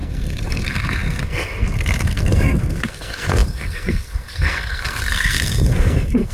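Water from a garden hose splashing onto a concrete slab, under an irregular low rumble from the phone being moved, with a few sharp knocks.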